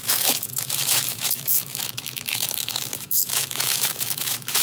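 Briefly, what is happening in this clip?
Plastic poly mailer bags being pulled and torn open, the plastic packaging crinkling and crackling.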